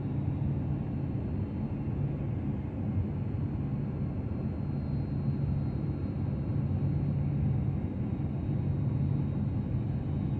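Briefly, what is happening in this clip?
Cabin noise inside a Boeing 767-300 on final approach: the steady roar of the engines and the air rushing past the fuselage.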